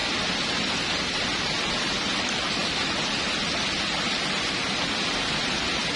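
Steady rain, an even hiss.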